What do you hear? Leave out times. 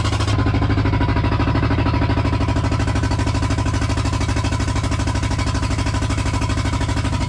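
Fishing boat's engine running steadily, with a fast, even pulse.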